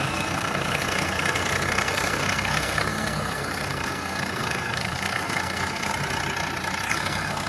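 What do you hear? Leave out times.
Diesel farm tractor pulling a tine cultivator through hard, dry ground.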